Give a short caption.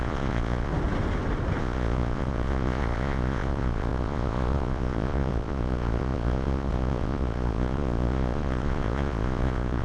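Motorcycles at expressway speed: a steady engine drone and wind rush.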